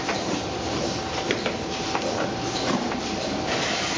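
Automatic potting line of a Demtec 2016EVO pot filler and Urbinati RW8 transplanter running: a steady machine drone with a constant whine, broken by irregular clacks and knocks as pots move along the conveyors.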